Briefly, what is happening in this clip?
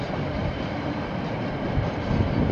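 KiwiRail freight train wagons rolling past on the line, a steady rumble of wheels on rail.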